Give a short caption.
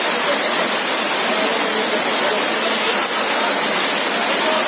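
Floodwater rushing in a torrent: a loud, steady roar of fast-moving water.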